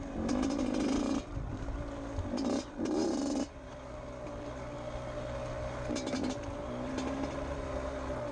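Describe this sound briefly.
Dirt bike engine running on a trail ride, with the revs rising in short throttle bursts several times.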